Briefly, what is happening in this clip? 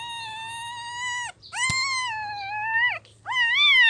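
Newborn puppies with their eyes not yet open, whining over and over: short high-pitched cries that rise and fall, one after another and sometimes several at once.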